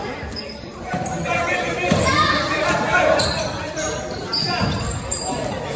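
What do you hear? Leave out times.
Basketball being dribbled on a hardwood gym floor during a game, a series of low thuds with short high squeaks, echoing in a large hall.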